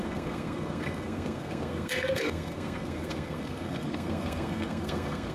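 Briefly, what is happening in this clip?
Beef-and-broth filling simmering in a cast-iron skillet, a steady soft bubbling hiss.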